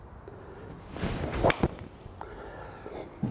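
Callaway Rogue Sub-Zero driver swung into a teed golf ball: a short whoosh of the swing builds into a sharp crack of impact about one and a half seconds in. It is a good solid strike.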